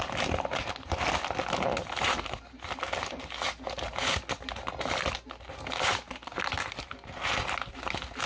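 Packaging being opened by hand: a run of irregular crinkling and crumpling as the wrapping is handled and pulled apart.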